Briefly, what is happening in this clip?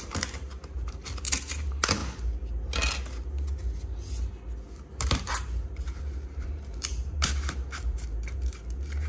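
Plastic back cover of a Huawei R219h pocket Wi-Fi router being pried and unclipped by hand: a run of irregular sharp clicks and scrapes.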